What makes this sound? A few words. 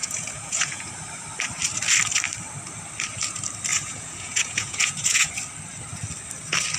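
footsteps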